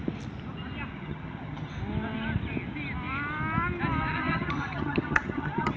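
Distant shouts and calls of players in an outdoor field game, growing from about one and a half seconds in, over a low steady rumble.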